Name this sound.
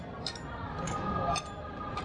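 spatula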